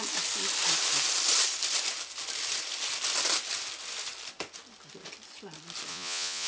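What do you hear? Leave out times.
Tissue-paper wrapping crinkling and rustling in repeated bursts as a parcel is pulled open by hand.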